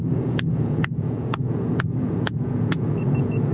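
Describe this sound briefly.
Toyota GR Yaris's turbocharged 1.6-litre three-cylinder pulling at high speed, heard inside the cabin as a steady drone with tyre and wind noise.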